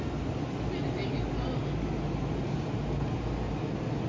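Steady low hum and rumble of background noise, with faint voices about a second in.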